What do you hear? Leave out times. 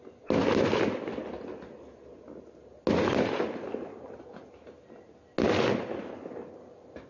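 Fireworks going off in a steady series.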